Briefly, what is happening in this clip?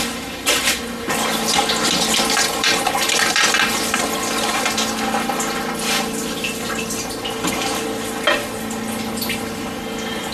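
Rubber coolant hoses being wiggled and pulled off a VW VR6 engine: scattered clicks and knocks of hose clamps, fittings and hands working among the hoses.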